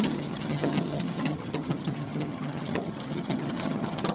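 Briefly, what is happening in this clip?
Herring being shaken out of a gillnet, dropping and flopping onto a bare aluminum skiff deck: a continual run of small slaps and knocks over a low rumble.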